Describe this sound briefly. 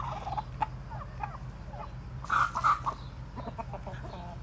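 A small flock of chickens, hens with a barred Plymouth Rock rooster, clucking in quick short runs.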